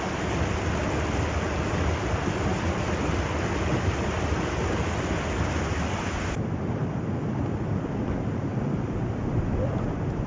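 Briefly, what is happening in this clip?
Steady rush of a stream's flowing water, mixed with wind buffeting the microphone.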